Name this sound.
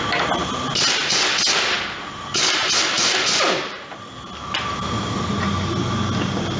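air ratchet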